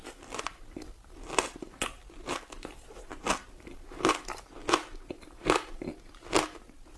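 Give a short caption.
Close-miked biting and chewing of soft ice balls coated in green barley powder.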